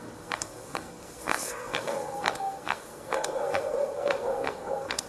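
Regular light ticking, about two or three clicks a second, with a faint muffled sound joining in over the second half.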